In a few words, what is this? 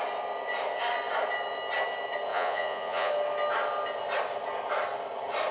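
model train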